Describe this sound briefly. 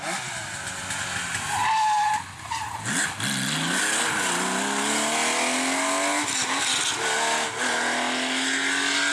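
Rally cars accelerating hard past at speed, one after the other. First a classic Porsche 911.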